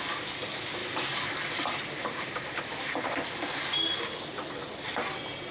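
A spatula stirring and tossing chicken pieces coated in chilli and turmeric powder in an aluminium pressure cooker, scraping against the pan with scattered clicks over a steady frying sizzle as the masala coats the meat.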